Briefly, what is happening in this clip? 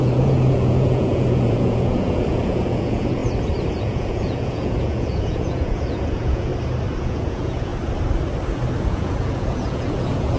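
Steady outdoor wash of sea and wind noise.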